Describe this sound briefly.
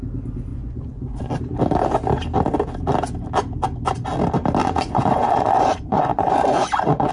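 Hands rubbing and squeezing filled rubber balloons, the rubber squeaking and scraping under the fingers in quick, dense strokes.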